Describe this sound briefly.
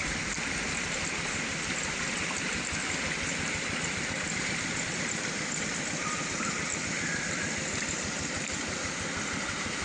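Steady rush of flowing river water, with an uneven low rumble underneath.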